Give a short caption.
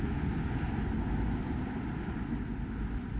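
Steady vehicle traffic noise with a low rumble.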